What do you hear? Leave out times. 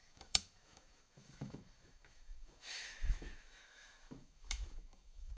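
Scattered soft knocks and rustles in a small room.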